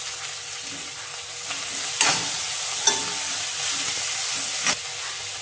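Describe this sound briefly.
Fiddlehead ferns sizzling in hot oil in an aluminium wok, stirred with a steel spoon.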